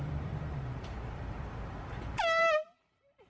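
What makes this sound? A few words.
air horn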